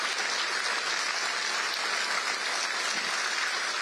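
A large crowd applauding, steady dense clapping.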